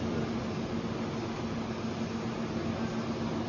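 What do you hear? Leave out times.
Steady machine hum with a constant low tone, from running equipment.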